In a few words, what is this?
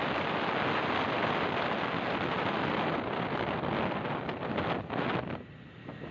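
wind noise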